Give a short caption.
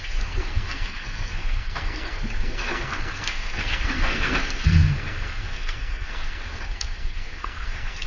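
Kayak paddle strokes and water splashing and gurgling along a sea kayak's hull.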